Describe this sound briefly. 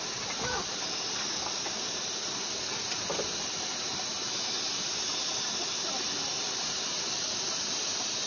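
Chickens clucking faintly a few times over a steady high hiss.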